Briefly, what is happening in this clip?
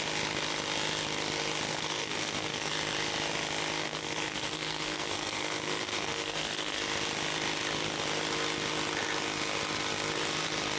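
Cordless Makita impact wrench hammering a 10-inch lag screw into a log under heavy load, with a steady rapid impacting rattle.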